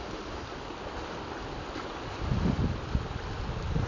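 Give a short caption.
Sea surf washing against shore rocks, a steady hiss of moving water.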